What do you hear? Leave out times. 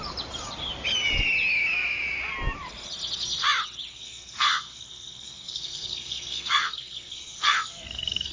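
Bird calls.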